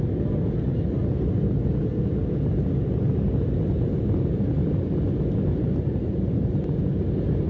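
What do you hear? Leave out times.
Loud, steady jet-airliner noise heard inside the cabin during the takeoff roll: engines at takeoff thrust with the rumble of the wheels on the runway.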